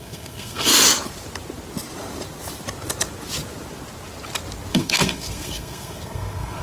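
Baseball cards and a clear plastic card holder handled by gloved hands: a short rustling swish about half a second in, scattered small taps, and two sharper clicks around five seconds in.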